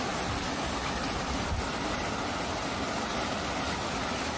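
Heavy rain pouring down on rooftops and streets, a steady rushing hiss with no break.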